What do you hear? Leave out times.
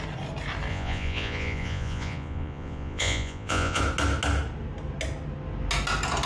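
Kitchen utensils and cookware clinking and scraping.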